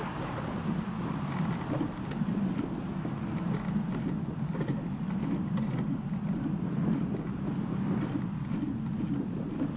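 Wind buffeting the microphone of an action camera riding on a moving bicycle: a steady, loud low rush with scattered small clicks and rattles.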